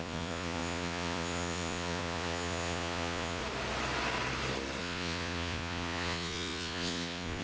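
A motor vehicle engine running in road traffic, heard over dense road noise. Its pitch shifts about halfway through and again near the end.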